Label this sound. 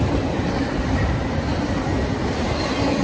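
freight train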